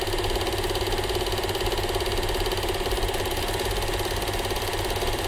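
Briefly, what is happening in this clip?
Film projector running steadily: a fast, even mechanical clatter over a constant hum.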